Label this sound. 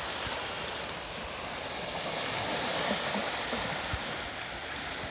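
sea waves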